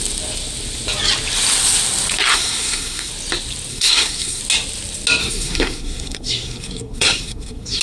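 Metal spatula stirring and scraping against a wide metal wok, with about six sharp clinks and scrapes at irregular moments, over the steady low sizzle of pork simmering in coconut milk.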